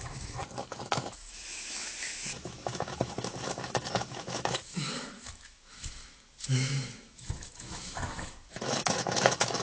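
Pestle pounding and grinding basil in a heavy dark stone mortar: rapid, uneven knocks and scraping of stone on stone through the wet leaves, easing off briefly twice.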